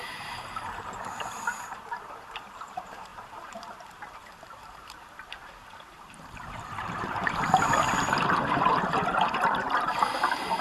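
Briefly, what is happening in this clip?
Scuba diver breathing through a regulator underwater.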